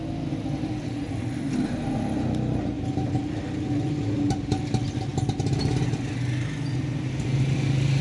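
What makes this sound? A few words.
vehicle engine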